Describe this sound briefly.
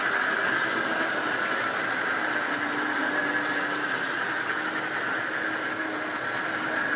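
Tri-ang model trains running on the track: a steady high whine from the locomotive motor and wheels that drifts slightly in pitch, over a light running rumble.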